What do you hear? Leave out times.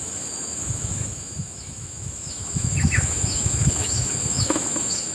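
Steady high-pitched drone of forest insects.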